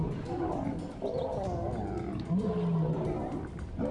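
Lions growling and snarling while attacking a Cape buffalo. Several rough calls follow one another, one rising and then held about two and a half seconds in.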